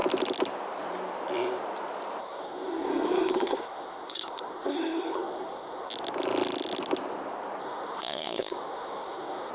Voverynė, Lithuania, rubbing trees
trees rubbing to each other in a wind. close up recording